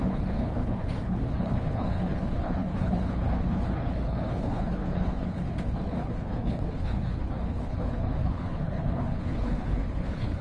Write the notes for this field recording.
From the MRT station car, Then after the platform and hall, went outside the station